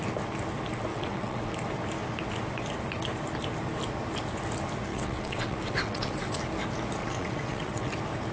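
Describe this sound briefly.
Cat chewing and biting a piece of salmon held in fingers.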